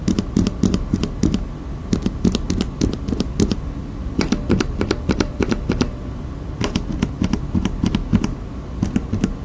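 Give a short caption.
Bare mechanical keyboard switches without keycaps, a mix of clicky, tactile and linear types from Akko and others, pressed repeatedly by a fingertip in an acrylic switch tester: sharp plastic clicks and clacks on each press and release. The presses come in quick runs, one switch after another, with short pauses between them.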